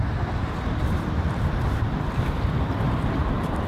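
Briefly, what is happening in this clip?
Steady low outdoor rumble: wind buffeting the microphone over street and vehicle noise.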